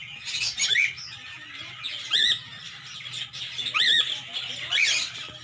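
Cockatiels in a colony aviary calling: about four loud arched squawks a second or so apart, over fainter high chirping and a low steady hum.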